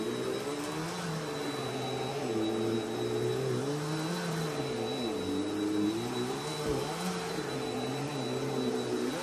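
Bissell PowerForce Helix Turbo Rewind upright vacuum running over carpet, with a steady high whine. Its lower motor note wavers up and down every second or two as it is pushed back and forth.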